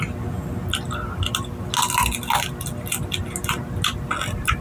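Whole cooked prawns being peeled and eaten by hand: faint, scattered crackles of shell and chewing, busiest about two seconds in.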